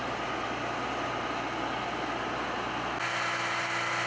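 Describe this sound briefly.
Engines of parked fire apparatus idling in a steady drone.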